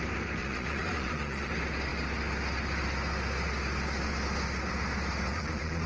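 Diesel-electric locomotive of the ZCU-30 class idling beside the platform: a steady, unchanging low engine hum.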